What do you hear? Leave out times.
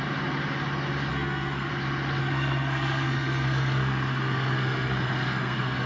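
Steady low hum with static over it from a 1976 RCA XL100 colour TV's audio.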